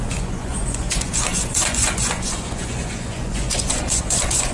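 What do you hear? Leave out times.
A cat grooming itself, its tongue rasping over its fur in faint, quick clicky licks that come in short runs.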